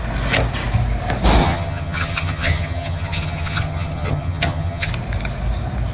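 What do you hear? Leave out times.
A sheet of origami paper being folded and creased by hand, with faint rustling and a few short crinkles.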